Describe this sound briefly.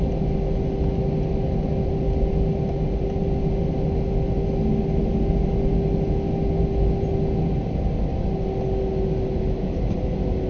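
Inside an Airbus A321's cabin while it taxis after landing: a steady low rumble of jet engines at idle and airframe noise, with a constant humming tone over it.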